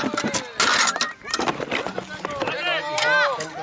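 Scuffling and rustling noise for about the first second, then several raised voices calling out, their pitch rising and falling.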